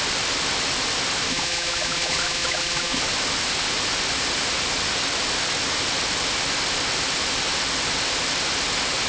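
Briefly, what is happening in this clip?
A pure 8461 Hz sine-wave test tone, a single very high-pitched steady whistle held unbroken at a constant level.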